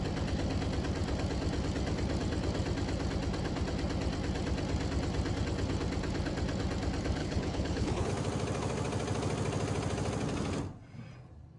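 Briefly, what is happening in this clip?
Tajima multi-head computer embroidery machine stitching a logo at speed: a loud, rapid, even needle clatter.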